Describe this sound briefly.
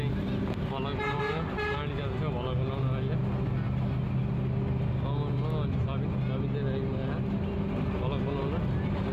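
Bus engine running steadily, heard from inside the passenger cabin, with voices over it now and then.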